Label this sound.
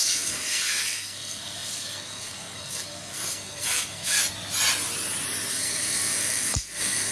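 vacuum cleaner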